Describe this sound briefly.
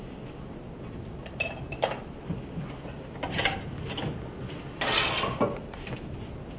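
Scattered clinks and clatters of kitchen utensils against steel trays, bowls and pans on a demonstration counter.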